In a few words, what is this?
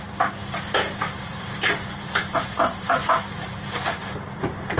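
dishes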